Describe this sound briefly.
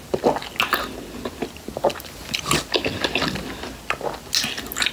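A person chewing citrus wedges with the mouth close to the microphone: irregular short smacks and clicks of chewing throughout, with no words.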